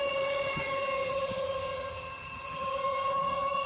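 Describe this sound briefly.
Radio-controlled model jet flying overhead, its motor giving a steady high whine with several overtones, the pitch wavering slightly as it manoeuvres.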